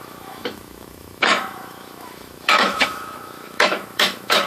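Hammer striking a steel drift to drive a shaft out of an Atlas quick-change gearbox: a few separate metal knocks, then from about four seconds in quick taps about three a second, each with a short metallic ring.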